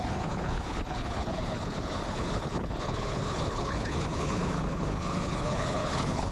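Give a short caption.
Sodikart kart's engine running hard, its pitch climbing slowly, dropping, and climbing again several times as the kart speeds up and slows for corners.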